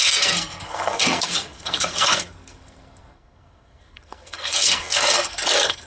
Sound effects > Objects / House appliances
Tool Sounds
Me putting my hans on some gardening tools.